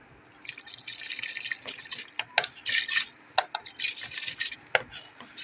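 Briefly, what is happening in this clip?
Soaked rice being poured from a bowl into a pot of lukewarm water, splashing and pattering in several bursts.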